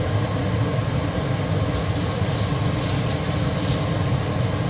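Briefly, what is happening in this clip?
Steady rushing kitchen noise from a lidded pan of fish curry cooking on an induction hob.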